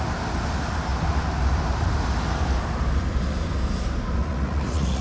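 Road noise heard inside the cab of a Ford F-150 Lightning electric pickup on a wet road: a steady low rumble with tyre hiss, and no engine note. The hiss eases somewhat about three seconds in.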